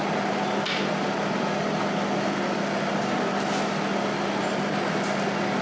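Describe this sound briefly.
Steady background hum with a constant low drone and hiss, as of room ventilation or electrical equipment. Over it, a palette knife working thick oil paint on a stretched canvas gives three short clicks.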